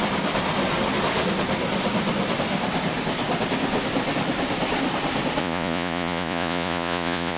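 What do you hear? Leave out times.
Two Shay geared steam locomotives working past at close range: steady chuffing exhaust and the rumble and clatter of the engines and cars on the rails.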